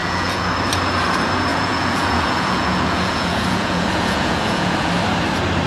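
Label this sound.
vehicle engine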